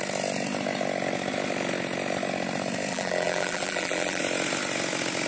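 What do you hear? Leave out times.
Stihl MS 462 two-stroke chainsaw cutting through a log at high revs, its engine pitch wavering up and down under the load of the cut.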